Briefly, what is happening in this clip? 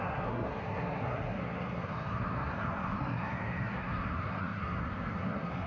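English Electric Lightning's twin Rolls-Royce Avon turbojets running on the ground: a loud, steady jet roar with a shifting, swooshing quality.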